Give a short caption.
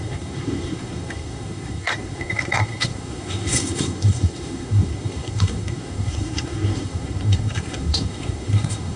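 Small carving knife whittling a wooden figure: faint, irregular slicing clicks and scrapes as thin shavings come off.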